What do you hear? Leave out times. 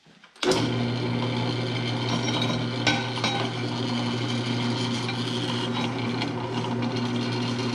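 Drill press motor running with a steady hum while the bit bores through steel square tubing.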